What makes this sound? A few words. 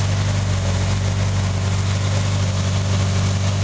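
car engine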